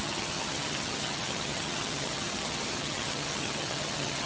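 Waterfall and rushing river white water: a loud, steady, even rush of falling and churning water.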